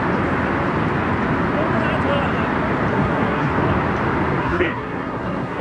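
Distant players' voices calling out across an outdoor soccer field over a steady wash of background traffic noise, with a short shout near the end.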